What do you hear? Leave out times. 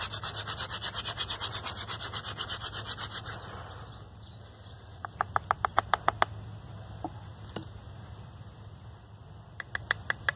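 Hand-drill friction fire.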